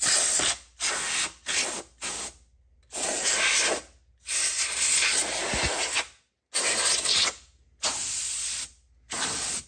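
Compressed air blowing dust out of an open tape deck's chassis, in about ten separate blasts of uneven length. The longest, in the middle, lasts about two seconds.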